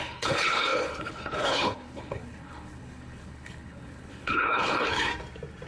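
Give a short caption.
A metal slotted spoon scrapes along a pan and clinks against a glass bowl in several short bursts as diced boiled potatoes are scooped out of their water. A faint low hum runs underneath.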